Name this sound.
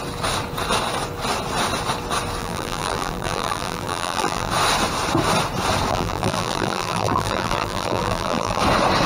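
handling noise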